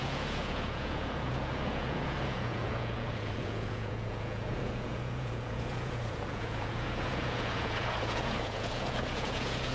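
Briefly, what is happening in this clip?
ATV engine running under way.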